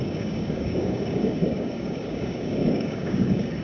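Low rolling rumble of thunder from a thunderstorm, swelling and fading a couple of times.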